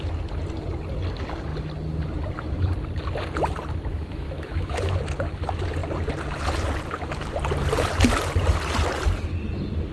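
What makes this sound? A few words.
lake waves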